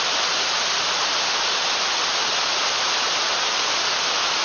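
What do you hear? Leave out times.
Waterfall spilling over a low dam and down ice-covered rocks: a loud, steady rush of falling water.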